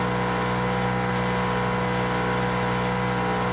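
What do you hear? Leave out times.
Steady hum of a Proctor Silex microwave oven running while it heats a whole ostrich egg, mixed with the drone of a neighbour's air compressor. Level and pitch stay unchanged throughout.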